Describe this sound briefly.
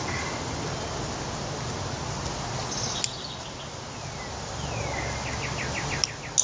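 Quick runs of bird chirps over a steady outdoor background.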